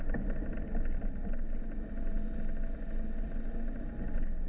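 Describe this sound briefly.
Inside the cab of a 1995 Mitsubishi Delica's 2.8-litre turbo-diesel van driving along an unpaved lane: a steady low engine drone and road rumble.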